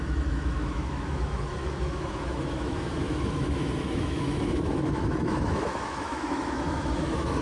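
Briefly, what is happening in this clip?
DAF XF480's PACCAR MX-13 inline-six diesel idling, a steady low rumble heard from inside the cab.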